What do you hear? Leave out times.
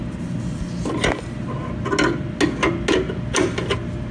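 Steel open-end wrenches clicking against brass compression nuts and each other as they are worked and repositioned while tightening a valve's fittings: a dozen or so sharp clicks at irregular intervals.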